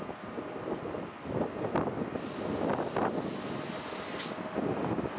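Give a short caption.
Train noise at a station.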